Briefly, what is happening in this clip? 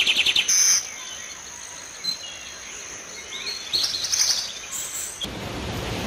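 Wild bird singing.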